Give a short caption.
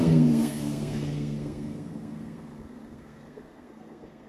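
Passenger train approaching and running through a station without stopping.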